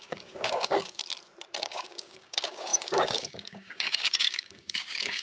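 A three-tined hand rake scraping through dirt, roots and buried debris in a bottle dump, in repeated strokes of gritty scratching with small hard clinks.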